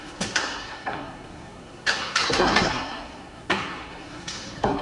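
Metal clanking and knocking as a steel jack handle and floor jack are worked under a heavy steel workbench: a handful of sharp, ringing knocks spaced irregularly, with a longer scraping clatter about two and a half seconds in.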